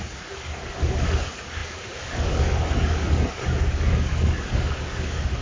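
Boat engines running with a low rumble under wind buffeting the microphone, the level dipping and swelling unevenly.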